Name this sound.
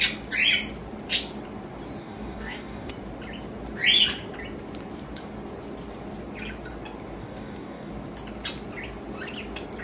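cockatiel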